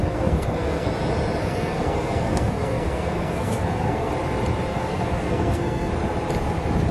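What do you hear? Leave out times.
A car's engine and tyre noise heard from inside the cabin while driving.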